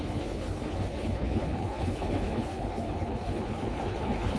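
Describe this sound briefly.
Inside a V3A-2010-CA tram running along the track.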